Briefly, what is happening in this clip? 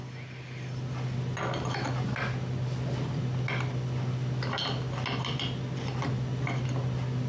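Flat steel router wrenches clinking against the router's collet nut and each other as the collet is tightened on a bit: a run of sharp metallic clicks and taps at uneven spacing.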